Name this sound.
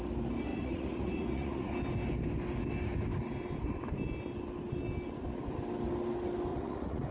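reversing alarm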